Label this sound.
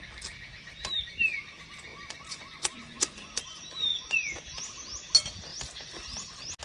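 bird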